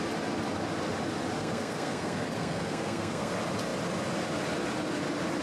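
Ocean surf breaking on the beach below, a steady rushing noise, with a low steady hum underneath.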